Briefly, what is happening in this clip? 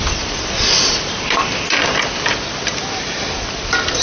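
Metal spoon and tongs clinking and scraping against a frying pan of macaroni, with knocks as the pan is set down on a wooden bench.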